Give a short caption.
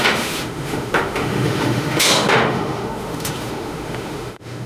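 Metal baking sheet and oven racks knocking and clattering as the tray goes into the oven.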